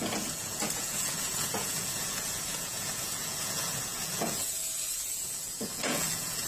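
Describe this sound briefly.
Gas stove burner hissing steadily under a wire grill rack, with scattered light clicks and knocks as raw chicken gizzards are set on the rack.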